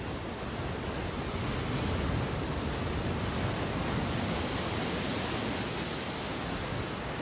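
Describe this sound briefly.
Heavy storm surf breaking on a stony shore and concrete breakwater.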